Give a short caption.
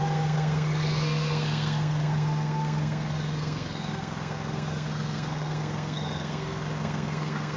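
A small engine running steadily with a constant hum.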